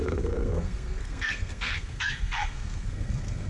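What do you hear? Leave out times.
Safari vehicle engine running and revving.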